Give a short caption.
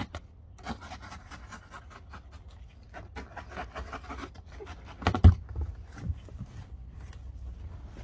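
A cardboard mower box being cut and worked open.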